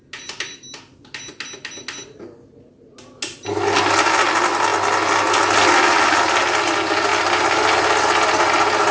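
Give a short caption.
A few clicks and knocks.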